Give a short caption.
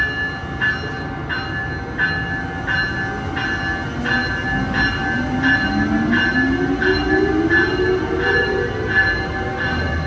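Amtrak Siemens ACS-64 electric locomotive running at the platform with a steady, regularly pulsing tone.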